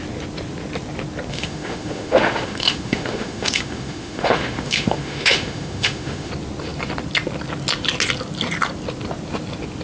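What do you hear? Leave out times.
Close-miked mukbang eating: a person chewing and biting fried rice, salted egg and tomato slices, with wet mouth clicks and smacks scattered throughout.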